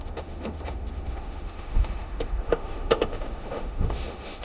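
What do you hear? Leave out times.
Scattered clicks and knocks of gloved hands and tools fitting a car battery and its hold-down clamp, over a low steady rumble.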